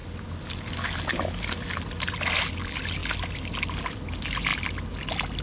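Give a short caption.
Bare hands scooping and squelching wet mud and muddy water, with irregular sloshing, splashing and wet slaps over a steady low rumble.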